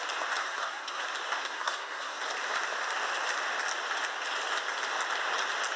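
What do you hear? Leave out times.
Audience applauding.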